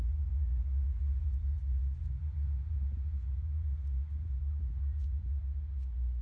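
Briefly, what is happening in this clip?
A loud, steady low rumble, fluttering slightly in level throughout.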